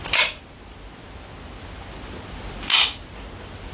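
Cheap double-action OTF (out-the-front) automatic knife firing its blade out and snapping it back in: two sharp clacks about two and a half seconds apart.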